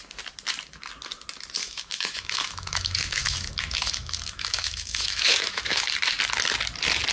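Foil wrapper of a Topps Pro Debut baseball card pack crinkling and crackling as it is handled and torn open. The crackling is loudest a little before five and a half seconds in and again near the end.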